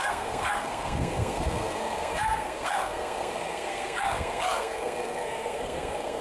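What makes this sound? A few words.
passenger train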